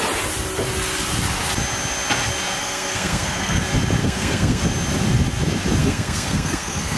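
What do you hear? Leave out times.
Pressure washer spraying water onto a car's bare body: a steady loud hiss of spray over the pump's running hum.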